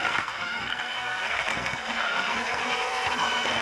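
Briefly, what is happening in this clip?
Lego Duplo toy train's small electric motor running steadily as the train travels along plastic Duplo track, a constant whine with a few light clicks.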